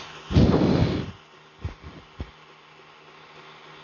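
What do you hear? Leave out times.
2x72 belt grinder running steadily.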